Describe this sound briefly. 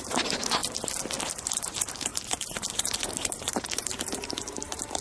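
A weasel eating: a fast, irregular run of crunching and chewing clicks.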